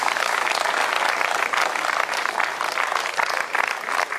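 Crowd applauding, many hands clapping at once, easing off near the end.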